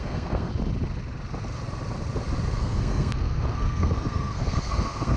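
Motorcycle on the move: engine running under a dense rush of riding noise, with a thin steady whine held through most of it.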